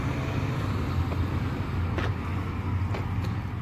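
Road traffic noise from the adjacent street: a steady low rumble, with a couple of faint clicks near the middle.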